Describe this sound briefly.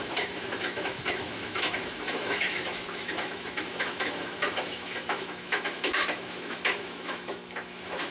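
Irregular metallic clicks and ticks as the drill press table is cranked up on its column rack toward the chuck.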